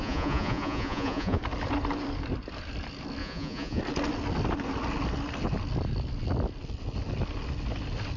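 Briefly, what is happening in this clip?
Wind buffeting the camera's microphone mixed with knobby mountain bike tyres rolling over a dirt singletrack, with knocks and rattles from the bike over bumps.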